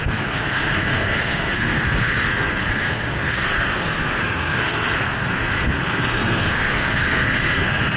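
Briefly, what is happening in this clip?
Helicopter's turbine engine running with a steady high whine and rotor noise.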